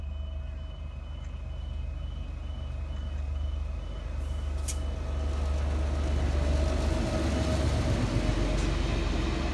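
Diesel-electric locomotive 2411 passing close by: a low engine rumble that grows louder as it approaches and peaks as it goes past, with wheel and rail noise rising alongside. A level-crossing warning beeps about twice a second through the first half.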